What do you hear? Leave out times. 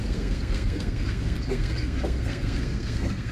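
Passenger train passing.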